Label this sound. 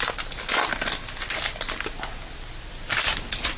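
card pack wrapper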